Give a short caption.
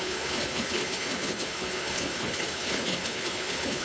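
Abrasive work on a Damascus steel knife blade.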